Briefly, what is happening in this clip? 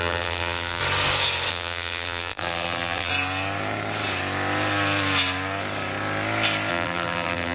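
Petrol brush cutter running under load while cutting weeds, its engine pitch wavering up and down over a constant hiss.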